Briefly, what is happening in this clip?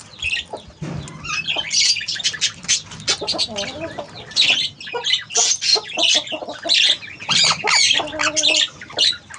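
A group of sun conures squawking and chattering in high-pitched bursts, with many sharp little clicks of beaks cracking seeds.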